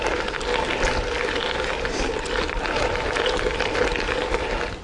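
Gravel bike tyres rolling over freshly laid, well-packed gravel: a steady crunching hiss dotted with many small stone clicks. It drops away abruptly near the end.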